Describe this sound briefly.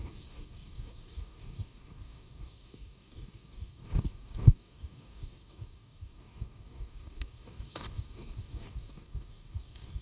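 Mountain bike rolling fast down a rocky dirt singletrack: a constant low rumble of tyres on the trail and many short knocks and rattles from the bike over bumps.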